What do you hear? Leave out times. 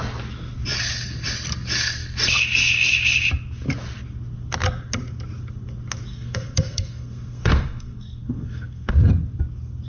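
Hand work on a hydraulic cylinder's steel rod and barrel during reassembly.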